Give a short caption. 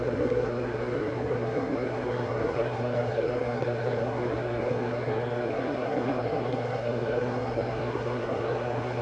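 Fan-type white noise sound machine running: a steady rush of air over a low motor hum.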